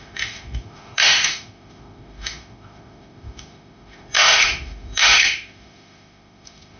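Sharp snapping clicks of a small black handheld clipper being squeezed shut. There is one about a second in, then two louder snaps less than a second apart a few seconds later, with a few faint clicks in between.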